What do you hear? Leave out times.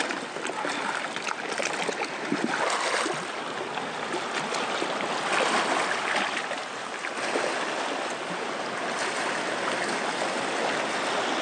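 Shallow seawater lapping and splashing around rocks, broken by many sharp clicks and knocks as hands and a tool work at the rock.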